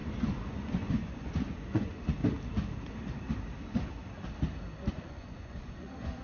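Indian Railways passenger coaches rolling past and away, their wheels clattering and knocking over the rail joints in an uneven clickety-clack over a low rumble. The clatter fades as the last coach goes by.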